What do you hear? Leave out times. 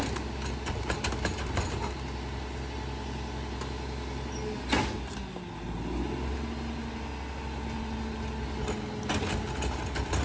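Rear-loading garbage truck's engine and hydraulics running steadily while trash carts are tipped and knocked against the hopper, with frequent bangs and clatters of refuse.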